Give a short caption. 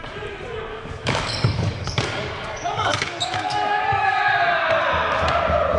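Ball hockey on a gym's hardwood floor: sticks clacking on the floor and striking the plastic ball in quick, irregular knocks, with players' shouts echoing around the hall several times.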